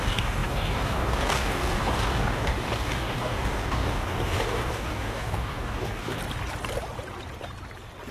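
A steady rushing, trickling noise like running water, with small crackles through it, fading out slowly.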